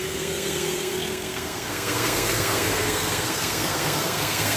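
Heavy truck's diesel engine running, with a steady low hum under an even rushing noise that grows louder about two seconds in.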